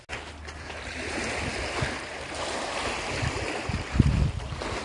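Small waves of the calm Baltic Sea washing onto the beach, a steady wash, with wind buffeting the microphone in low rumbling gusts, the strongest about four seconds in.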